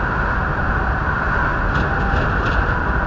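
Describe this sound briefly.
Steady rumble and hiss of fire-truck engines running.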